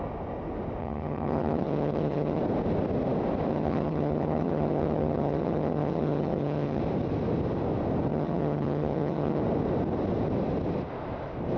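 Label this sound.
motorcycle wind noise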